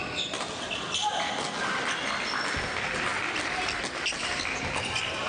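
Badminton rallies on several courts at once: sharp racket hits on shuttlecocks and shoe squeaks on the court floor, over background voices in a large sports hall.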